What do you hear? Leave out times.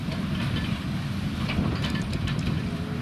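Narrow-gauge peat railway wagons rolling past on the track: a steady low rumble with scattered sharp clacks and knocks from the wheels and couplings.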